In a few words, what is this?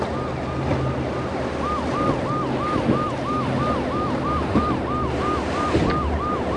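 siren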